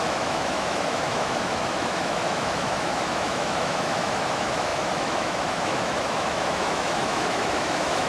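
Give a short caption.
Steady rush of river water pouring through the gates of a weir.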